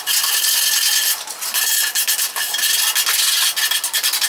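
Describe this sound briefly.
Sandpaper rubbed by hand over an ash Telecaster body, sanding back dried white grain filler: a continuous scratchy hiss of back-and-forth strokes, broken by brief pauses.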